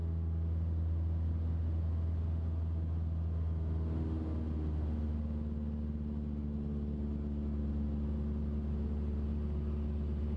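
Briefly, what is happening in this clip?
Single-engine high-wing light aircraft's piston engine and propeller droning steadily in flight.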